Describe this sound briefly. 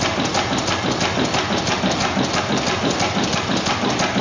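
1904 Deutz E12 single-cylinder horizontal stationary gas engine running steadily, a fast, even mechanical clatter that does not change.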